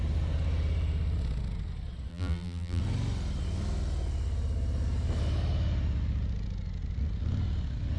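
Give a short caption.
Harley-Davidson Ultra Limited's V-twin engine running at low, walking-pace speed, with small throttle blips.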